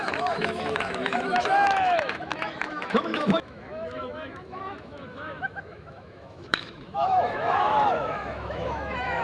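Baseball game chatter: players and fans shouting and calling out. About six and a half seconds in comes the single sharp crack of a bat hitting the ball, followed by louder yelling.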